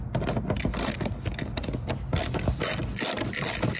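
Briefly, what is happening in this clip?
License plate screws being turned in by hand with a driver, through the metal plate into a thin plastic bracket.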